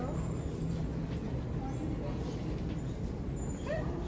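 Steady low rumble of a busy airport baggage-claim hall, with people talking in the background.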